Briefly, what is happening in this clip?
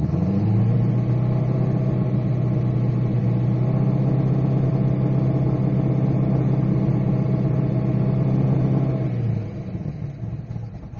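2011 Corvette Z06's LS7 V8 with an aftermarket big cam, running after its first start of the year. It idles for the first part.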